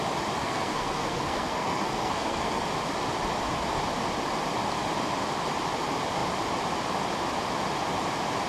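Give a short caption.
Steady rushing of a fast-flowing woodland creek.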